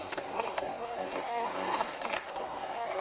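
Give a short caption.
Skateboard wheels rolling on rough concrete, with scattered sharp clacks of boards hitting the ground.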